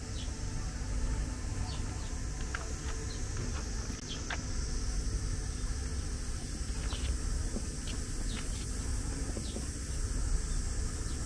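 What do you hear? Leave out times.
Outdoor park ambience: scattered short bird chirps over a steady high insect drone, with a constant low rumble from wind on the microphone.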